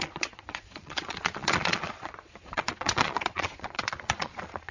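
Plastic dry cat food bag crinkling with irregular crackles as it is handled and cut open across the top with scissors.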